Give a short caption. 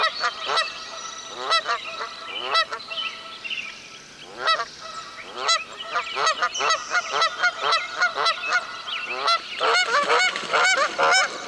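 A flock of geese honking.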